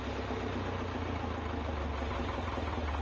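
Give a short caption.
Lister four-cylinder diesel generator set being started. A low hum dies away, a single click follows.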